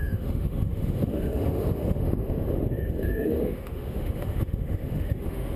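Wind rushing over the microphone of a paraglider's camera in flight, a steady loud rush.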